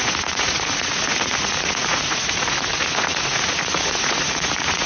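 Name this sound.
rain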